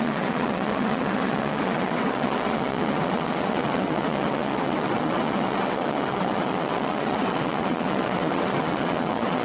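Korail ITX-Saemaul electric multiple unit (Hyundai Rotem 210000-series cars) passing through the station at speed: a steady rush of wheel-on-rail and running noise.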